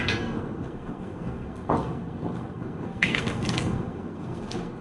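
Table sounds while eating: a click of chopsticks against a ceramic plate at the start, a duller knock about two seconds in as a ceramic bowl is set down on a wooden table, and a crisp crackle of fresh lettuce leaves being torn apart a little past three seconds in.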